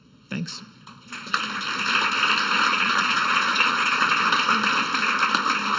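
Audience applauding, starting about one and a half seconds in and holding steady.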